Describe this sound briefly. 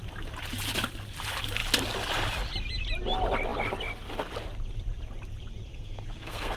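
Asian elephants sloshing and splashing in a wet mud wallow.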